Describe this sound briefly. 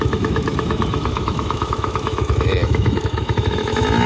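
Yamaha PW-50's 49cc two-stroke engine idling.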